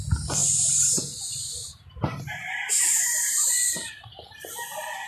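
A rooster crowing, with scattered clicks and a sharp knock about two seconds in.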